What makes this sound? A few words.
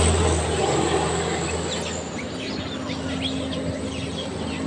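macaque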